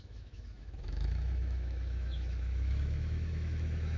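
Tractor engine rumbling. It comes in abruptly about a second in, then runs steadily.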